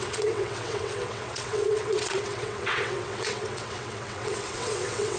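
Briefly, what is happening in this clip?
Card-stock pages and pull-tabs of a pop-up book being handled.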